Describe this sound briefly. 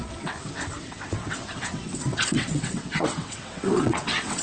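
A dog and a cat scuffling on carpet: scrabbling paws and knocks.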